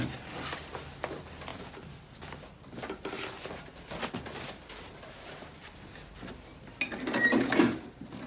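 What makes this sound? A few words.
sewing machine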